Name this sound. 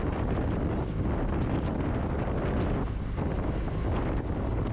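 motorcycle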